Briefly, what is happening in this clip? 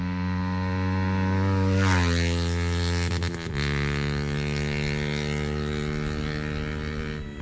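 Yamaha MT-15's single-cylinder engine running through an Akrapovic full-system exhaust at steady revs.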